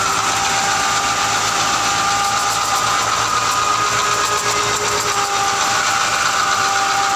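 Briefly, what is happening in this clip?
Fiat 640 diesel tractor engine running steadily under load as it drives a thresher through its PTO shaft: a continuous drone with a few held whining tones above it.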